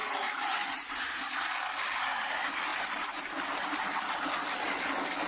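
A jet of water from a hose spray gun splashing steadily into a plastic bucket of liquid detergent, churning it into foam.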